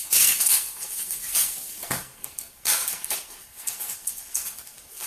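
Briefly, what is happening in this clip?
Trading-card pack wrappers crinkling and tearing open, with cards slid and shuffled against each other in the hands.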